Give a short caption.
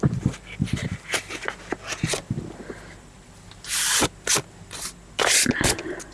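Handling noise from hands working at a paper page: scattered small taps and clicks.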